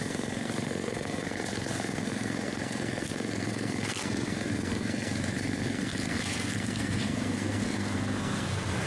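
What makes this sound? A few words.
engine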